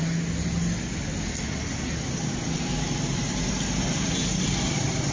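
Steady low rumble of road traffic from passing cars.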